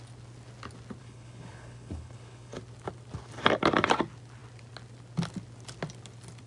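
Plastic bottle of Fabuloso cleaner handled close to the microphone: a short burst of crinkling and crackling about three and a half seconds in, then a few small clicks as its cap is taken off.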